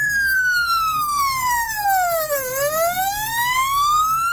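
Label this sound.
siren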